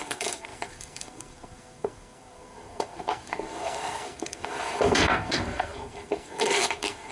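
Hands pressing a self-adhesive LED light strip along the inside of a plastic gutter while pulling off its plastic backing film: intermittent rubbing and crinkling, with a louder handling noise about four and a half seconds in.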